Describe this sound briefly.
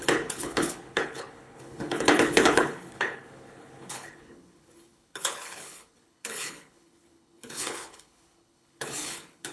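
Steel scrapers chopping and scraping crushed chocolate-bar pieces on a stainless-steel rolled-ice-cream cold plate.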